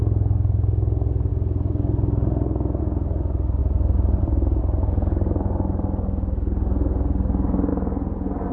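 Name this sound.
rumble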